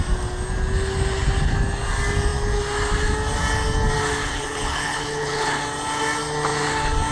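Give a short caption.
Brushless electric motor and propeller of a radio-controlled airboat whining steadily. The pitch rises and dips slightly as the throttle changes.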